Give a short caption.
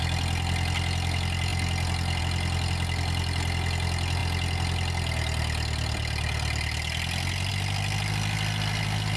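1948 Ford 8N tractor's four-cylinder flathead petrol engine running steadily.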